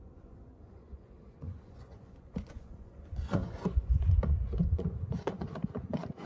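Wooden hive floor being handled: wood rubbing and scraping with small knocks, starting about halfway through and lasting about three seconds.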